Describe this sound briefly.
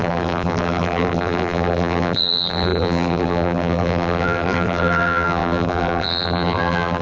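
Arena crowd chatter and shouted voices around a wrestling mat.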